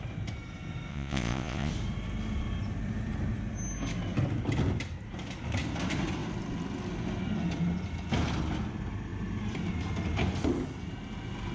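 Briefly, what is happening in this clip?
Automated side-loader garbage truck at work: the diesel engine runs under whining glides from the hydraulic arm and repeated bangs as carts are lifted, dumped and set down.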